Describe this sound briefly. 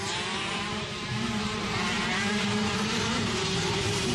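Small 50cc two-stroke motocross bike engines revving hard, their pitch rising and falling as the bikes accelerate and pass.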